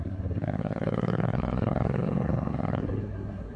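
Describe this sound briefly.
2021 Honda Africa Twin 1100 DCT's parallel-twin engine running on the road, pulling harder with its pitch climbing several times and easing off between, with steadier cruising in the gaps.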